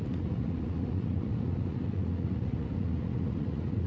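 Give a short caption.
Steady cabin roar of an Airbus A320 airliner on final approach with flaps down: engine and airflow noise heard from inside the cabin, a deep even rumble with a faint steady hum above it.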